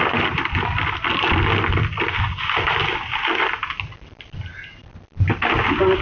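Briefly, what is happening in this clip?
Plastic courier mailer and bubble wrap crinkling and rustling as a parcel is opened and the bubble-wrapped contents pulled out. It comes in two bouts.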